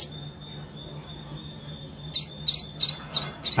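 Fledgling bird's high, thin begging chirps, a quick run of about three to four a second starting a little past halfway, while it is being hand-fed from a stick.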